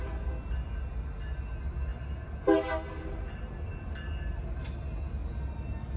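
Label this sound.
train horn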